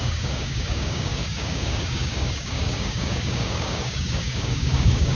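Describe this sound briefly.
Steady outdoor background noise: an even hiss with a low, uneven rumble underneath, as of light wind on the camera's microphone.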